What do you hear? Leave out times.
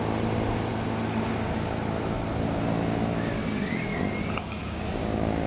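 Motorcycle and other vehicle engines on a road below, a steady low drone that swells and fades as they pass.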